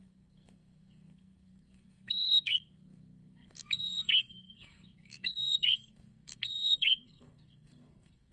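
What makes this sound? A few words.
tailorbird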